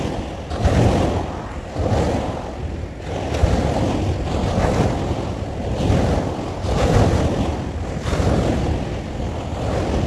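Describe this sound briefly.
Waves breaking and washing up a shingle beach, the surf rising and falling in repeated swells, with wind buffeting the microphone.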